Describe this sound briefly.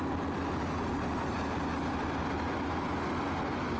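Shantui crawler bulldozer's diesel engine running steadily while it pushes a pile of earth and rock.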